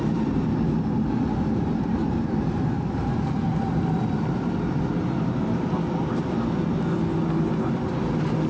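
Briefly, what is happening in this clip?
Boeing 737-900ER's CFM56-7B turbofan engines running at taxi power, heard inside the cabin over the wing: a steady rumble and hum while the jet rolls along the taxiway.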